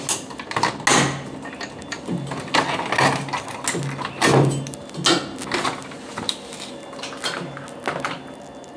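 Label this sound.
plastic housing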